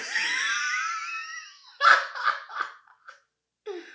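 A man laughing hard. First comes a long, high, rising squeal of laughter, then a run of short bursts of laughter about two seconds in.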